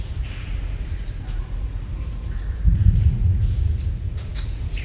Valenciennes, France - Sewers soundscape
Sounds of the manholes, into the Valenciennes sewers. The traffic circle makes some redundant impacts.